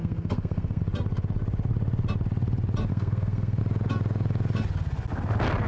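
Royal Enfield motorcycle engine running steadily on the move, heard from the pillion seat, with a louder rush of wind noise near the end.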